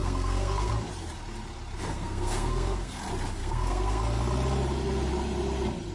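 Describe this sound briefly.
JCB 3DX backhoe loader's diesel engine running under hydraulic load, revving up and dropping back again and again as the front loader bucket works.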